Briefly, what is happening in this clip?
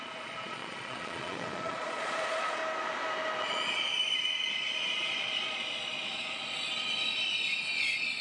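Trenitalia double-deck electric regional train coming out of a tunnel and pulling into the station.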